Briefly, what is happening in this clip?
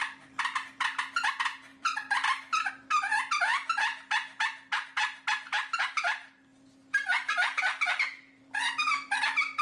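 Wooden push-button turkey call worked in long runs of quick purring, clucking notes imitating a turkey's fighting purr.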